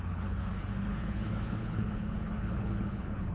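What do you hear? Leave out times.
1991 Dodge Ram 250's first-gen Cummins 12-valve inline-six turbo diesel running under load on the road, its engine note dropping and climbing again several times as the truck is driven.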